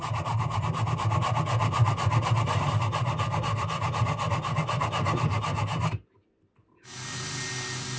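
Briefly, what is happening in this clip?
Hand hacksaw with a bimetal high-speed-steel blade cutting through a metal piece held in a vise, in quick back-and-forth strokes.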